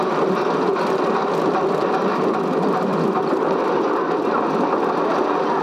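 Metre-gauge train running, a steady noise of the moving train with no distinct beat. Right at the end it cuts off suddenly and a whistle starts.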